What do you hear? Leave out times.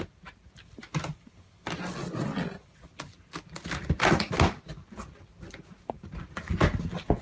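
A large cardboard shipping box being opened: the tape along its seams is worked at and torn, with cardboard scraping and rustling and several sharp knocks.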